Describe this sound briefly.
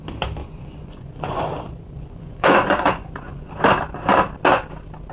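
Folding aluminium camping table being unfolded and handled.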